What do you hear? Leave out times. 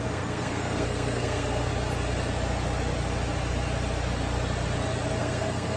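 Kellenberger Kel-Varia UR 175 x 1000 CNC universal cylindrical grinder running a multi-plunge grind cycle dry: a steady machine hum with a steady mid-pitched whine. Its coolant pump motor runs along with it, though there is no coolant in the machine.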